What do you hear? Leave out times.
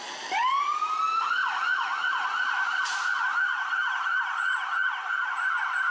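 Fire engine's diesel engine running as the truck pulls out.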